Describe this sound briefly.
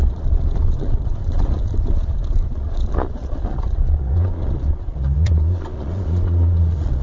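Car interior sound while driving slowly on a snow-covered street: a steady low rumble of engine and tyres.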